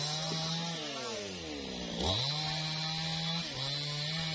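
Two-stroke chainsaw, the New West 628, revved hard three times: its pitch climbs and holds, drops back toward idle, and climbs again, with a short dip just before the last rise.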